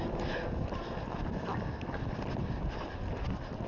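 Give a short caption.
Horse cantering on arena sand, heard from a camera riding on horse and rider: a steady wind rumble on the microphone with the beat of hooves and frequent sharp clicks of tack.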